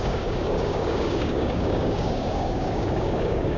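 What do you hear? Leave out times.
Wind rushing over an action camera's microphone as a skier runs downhill at about 30–40 km/h: a loud, steady rushing noise.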